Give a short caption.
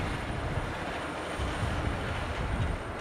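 Degelman Pro-Till disc cultivator pulled by a tractor through dry soil: a steady rumble and hiss of the discs cutting the ground and the tractor running.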